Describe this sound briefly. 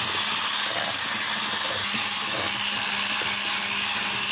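Electric hand mixer running steadily, its twin beaters whisking cake batter in a plastic bowl.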